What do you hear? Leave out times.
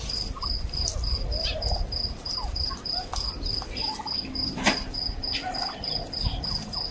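Domestic turkeys gobbling and calling over a steady, high, pulsing cricket chirp.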